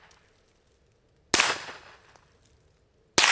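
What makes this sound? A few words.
pistol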